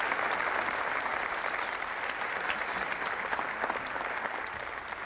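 Audience applauding: a dense, steady clatter of many hands clapping that slowly dies down toward the end.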